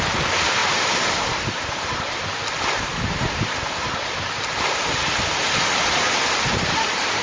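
Sea surf breaking and washing over rocks and pebbles at the shoreline, with wind buffeting the microphone in gusty low rumbles.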